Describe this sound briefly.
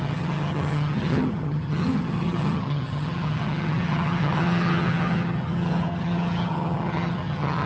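Off-road rock-racing buggy engine revving hard, its pitch jumping up and down in bursts.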